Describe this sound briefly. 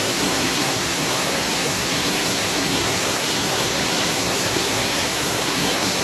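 A waterfall's steady, even rush of falling water, unbroken throughout.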